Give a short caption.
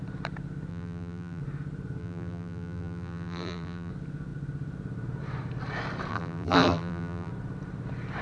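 A steady low machine hum, with faint handling noises from hands working a mini bike's fuel line and tank.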